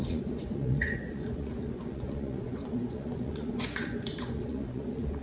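Mouth sounds of eating fluffy cloud bread: soft chewing with a few faint lip smacks, over a steady low hum.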